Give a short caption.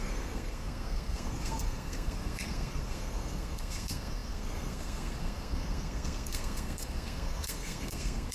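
Irregular small sharp clicks and taps of wooden trap parts (a bent bow frame and a thin stick) being handled and fitted together as a mouse trap is built by hand, about ten of them, spread unevenly.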